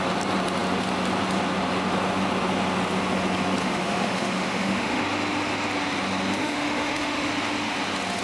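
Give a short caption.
Cat 550 wheeled harvester running hard, its diesel engine and hydraulics working the dangle processing head, with wood cracking and splintering as the head grips and feeds a tree stem. Steady machine noise throughout, with a hydraulic whine that comes and goes.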